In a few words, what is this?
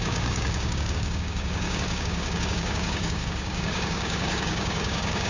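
tractor engine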